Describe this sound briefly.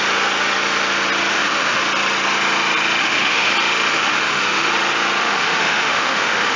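Farm tractor engine running steadily a few metres ahead while it tows a riding lawn mower by chain.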